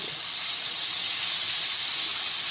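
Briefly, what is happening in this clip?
Batter-coated chicken wings deep-frying in hot oil, a steady high sizzle.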